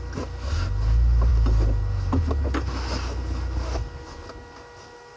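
Low rumbling and rubbing noise with several sharp clicks, dying down about three and a half seconds in to a faint steady hum.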